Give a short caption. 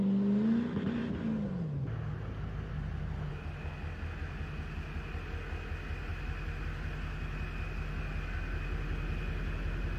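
Duramax turbo-diesel pickup engine revving hard and easing off again and again.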